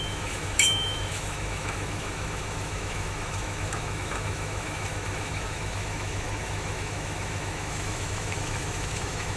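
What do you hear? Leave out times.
A metal fork clinking and knocking against a stainless steel pan while pressing sweet potato leaves into boiling water. The knocks come now and then over a steady background noise.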